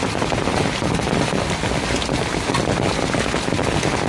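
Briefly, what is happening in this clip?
Heavy rain falling.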